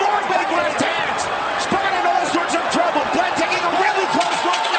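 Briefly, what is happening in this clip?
Several voices shouting and yelling at once in a fight arena, with sharp knocks scattered through it.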